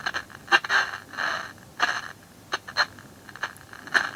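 Small AM medium-wave transistor radio's speaker giving short, faint snatches of sound, cut off above the treble, with a few sharp clicks in between as the band is tuned. Reception is weak, with almost no static: the set is quite deaf.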